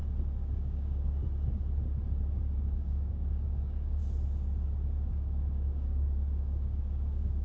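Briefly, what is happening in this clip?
A car driving, with steady low road and engine rumble.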